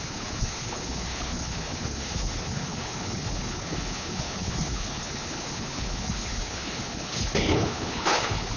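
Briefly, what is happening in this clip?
Senfeng fiber laser cutting head cutting thick steel plate at 1.5 kW: a steady, loud rushing hiss of the assist-gas jet and spraying molten sparks.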